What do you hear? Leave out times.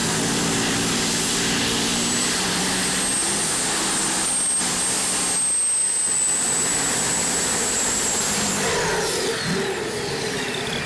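A modified pulling tractor's engine runs at full throttle hauling the sled down the track, with a high whine held over the engine.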